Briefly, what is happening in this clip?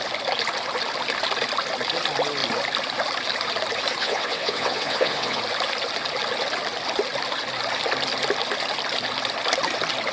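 Shallow stream trickling over stones, a steady rush of water.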